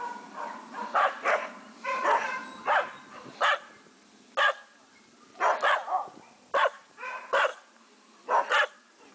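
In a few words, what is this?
dog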